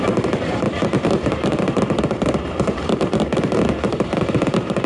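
Aerial fireworks going off in a dense barrage: rapid bangs and crackles many times a second, without a pause.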